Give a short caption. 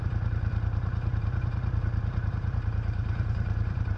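Polaris Sportsman 850 XP ATV's twin-cylinder engine idling steadily.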